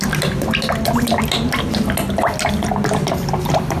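Engine oil pouring from a plastic oil bottle into a plastic measuring jug, with a rapid irregular splashing as the jug fills, over a steady low hum.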